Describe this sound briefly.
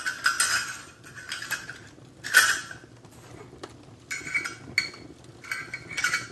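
Hands working dough in a ceramic bowl, faint and soft.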